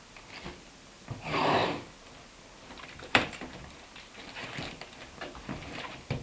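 Packing tape pulled off its roll and laid along the edge of a cardboard carton: a short rasp of tape unrolling about one and a half seconds in, then a sharp tap and light knocks of hands on the cardboard.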